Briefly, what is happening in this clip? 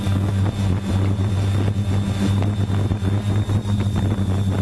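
Quadcopter's electric motors and propellers droning steadily with a high whine, heard from a camera mounted on the craft.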